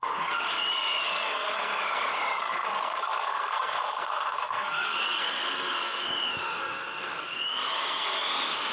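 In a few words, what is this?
cut-off saw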